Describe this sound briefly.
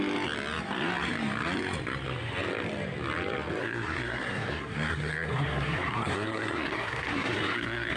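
Several motocross dirt bikes racing, their engines revving up and falling away again and again as the riders work the throttle and gears.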